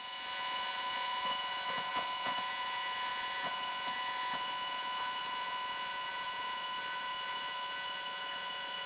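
Roland desktop milling machine's spindle motor running at high speed with a steady whine as the bit mills the copper of a PCB, with a few faint ticks from the machine.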